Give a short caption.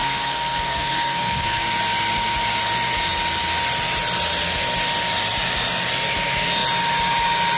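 Xiaomi Dreame XR cordless stick vacuum running steadily on its number 2 power setting while sucking up scattered uncooked rice: a loud, even rush of air with a steady whine from the motor.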